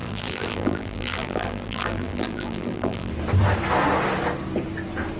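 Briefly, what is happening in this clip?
A metal utensil stirring and turning chicken pieces in a large aluminium cooking pot, with scattered clicks and scrapes against the pot.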